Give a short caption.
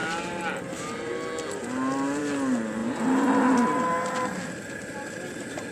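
Cattle bawling.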